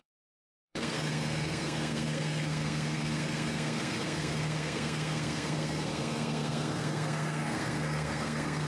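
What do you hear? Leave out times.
Light aircraft's piston engine and propeller droning steadily, heard from inside the cabin, with a constant low hum under a wash of noise.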